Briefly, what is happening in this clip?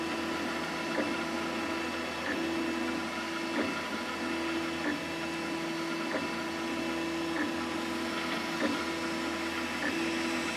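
FlashForge Creator X 3D printer printing its first layer: the stepper motors whine in steady tones that break off and resume with each change of move, over a steady hiss.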